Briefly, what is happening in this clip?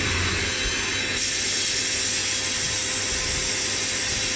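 Media blasting cabinet's blast gun spraying abrasive in a steady hiss, stripping rust from a metal stove part.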